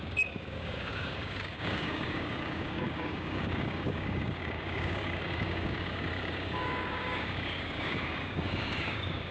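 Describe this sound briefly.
Steady engine and road rumble heard from inside a moving bus.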